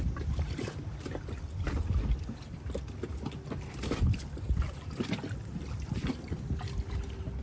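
Wind buffeting the microphone in a steady low rumble over choppy water, with irregular small knocks and splashes; one stronger thump about four seconds in.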